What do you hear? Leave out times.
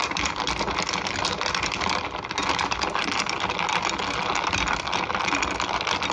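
Ice cubes and a plastic ladle clinking and rattling against the sides of a glass pitcher as a drink is stirred: a rapid, irregular run of small clicks with a few brief pauses.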